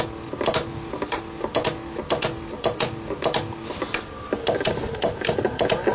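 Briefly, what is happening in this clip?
Homemade oil-dosing timer clicking: a slow DC gear motor turns a toothed Perspex disc that trips a microswitch on and off, each pulse ticking the dosing pump, over a faint motor hum.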